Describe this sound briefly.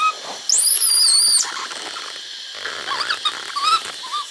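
Baby monkeys giving high-pitched calls.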